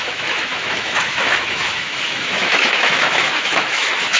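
Storm wind rushing and gusting, a loud, unbroken rushing noise that swells and eases.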